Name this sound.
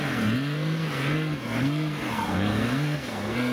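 4x4 engine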